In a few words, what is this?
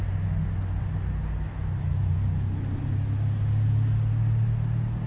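vehicle engine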